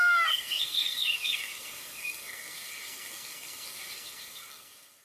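A rooster's crow ends about half a second in, followed by small birds chirping over a faint hiss that fades out to silence about five seconds in.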